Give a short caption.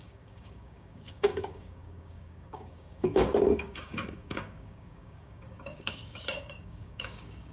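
Whole ingredients (bay leaves, garlic and onion pieces, a carrot chunk, black peppercorns) dropped into an empty metal stockpot, each landing with a separate knock or small metallic clink.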